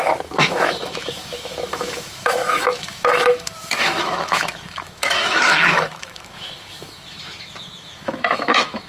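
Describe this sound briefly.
A metal ladle scraping across a plate and a wooden cutting board and knocking against a large cooking pot, in irregular sharp clinks and several longer scrapes as food is pushed into the soup.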